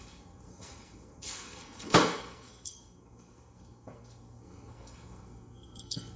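Handling noises: a loud sharp knock a little over one and a half seconds in, with a few lighter knocks and clicks, as of tools or objects being picked up and set down. A low steady hum runs under them from the loud knock onward.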